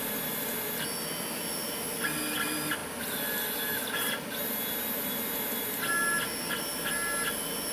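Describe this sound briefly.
Stepper motors of a CNC 3020 router whining as they move the UV laser head over the board.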